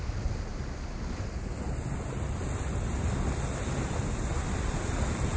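Wind buffeting the microphone of a sailing yacht under way, a steady low rumble, with water rushing along the hull.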